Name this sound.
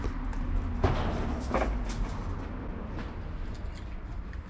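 footsteps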